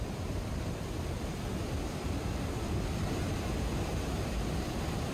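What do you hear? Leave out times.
Pailón del Diablo waterfall's rushing water: a loud, steady, even noise.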